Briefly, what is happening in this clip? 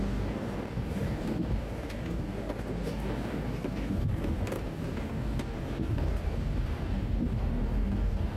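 Heavy rain drumming on a car's roof and windshield, heard from inside the cabin over a steady low rumble from the moving car, with a few sharp clicks.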